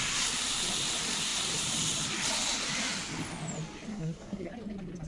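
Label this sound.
electric sander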